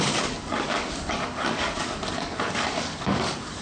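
Metal kitchen tongs clicking and scraping against a stainless steel wok as linguine is tossed and mixed in the pan: irregular light taps, with one louder knock about three seconds in.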